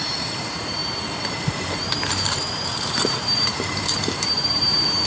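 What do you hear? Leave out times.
Electric drive motors of a 1:16-scale RC Komatsu PW180 model excavator whining in short high-pitched runs that start and stop as the turret slews and the arm moves.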